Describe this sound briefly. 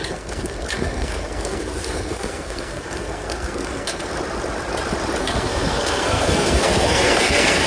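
Riding noise from a camera carried on a moving bicycle: a steady low rumble of wind and tyres on the pavement, with a few sharp knocks.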